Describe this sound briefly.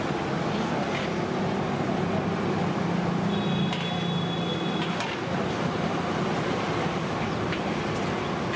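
Hot oil sizzling steadily as a batch of Mysore bonda deep-fry in a large iron kadai.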